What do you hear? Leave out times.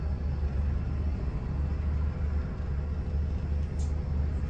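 Inside a moving bus: steady low rumble of the engine and road with a low droning hum.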